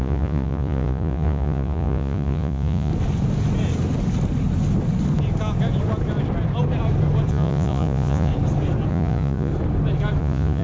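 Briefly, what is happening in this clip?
Rigid inflatable boat running at speed: a steady engine drone under heavy wind buffeting on the microphone and rushing water.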